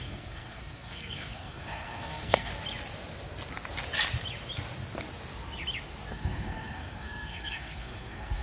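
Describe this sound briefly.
Steady high-pitched drone of insects, like crickets, with scattered sharp clicks and light rustles of hands working soil through plastic mulch.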